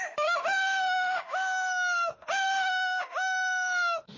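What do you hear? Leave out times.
Roosters crowing one after another, about a dozen long crows from several different birds, differing in pitch and length.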